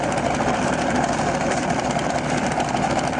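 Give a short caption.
Farm machinery running with a steady mechanical clatter.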